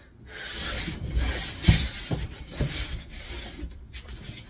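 Scuffing and rubbing of a person shifting about on plywood inside a wooden enclosure, with a few light knocks, the loudest about two seconds in.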